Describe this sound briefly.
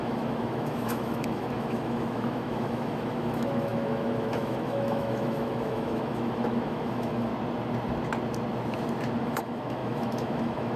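Steady cabin noise inside a Shinkansen passenger car.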